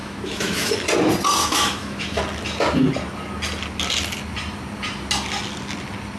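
Toy cars and a plastic toy front loader clattering and scraping on a hard floor as they are pushed by hand: irregular knocks and rattles, the loudest about one and a half seconds in, over a faint steady hum.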